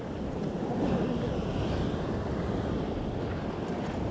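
Ocean surf surging and washing against a rock ledge, with wind buffeting the microphone; the rush of water swells about a second in and then holds steady.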